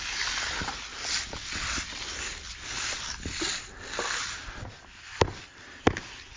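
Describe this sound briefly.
A hand tamper thudding down on a rubber texture skin laid over fresh concrete, pressing the stamp texture in.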